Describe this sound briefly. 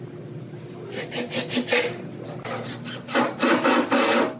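Makita cordless driver running screws into pine, in rapid clattering bursts.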